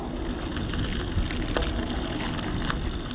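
Mountain bike riding: a steady low rolling rumble from the tyres, with scattered small knocks and rattles from the bike and a short louder rasp right at the start.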